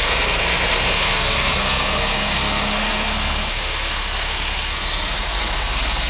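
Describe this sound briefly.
Traffic at a signalled intersection, with a truck's diesel engine idling close by.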